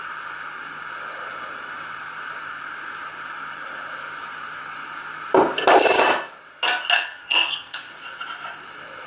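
Metal spoon scraping and knocking against glass for about a second, followed by four sharp clinks of the spoon tapping the glass, over a steady faint hiss.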